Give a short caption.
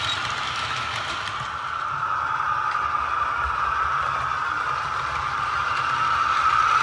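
Heljan OO-gauge Class 35 Hymek model locomotive running with its DCC sound decoder playing a diesel engine sound through its small speaker, over the running noise of the train on the track.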